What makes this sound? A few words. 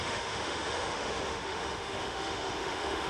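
jet engine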